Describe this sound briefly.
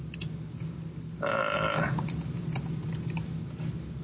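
Typing on a computer keyboard: light, scattered key clicks.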